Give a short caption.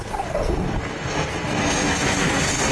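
A pair of Victorian C class EMD diesel-electric locomotives approach and pass at the head of a passenger train.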